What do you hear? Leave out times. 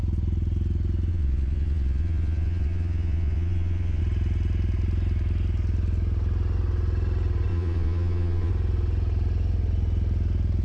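A few faint clicks.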